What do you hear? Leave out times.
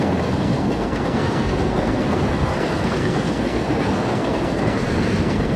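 Union Pacific freight locomotive's air horn sounding a long chord.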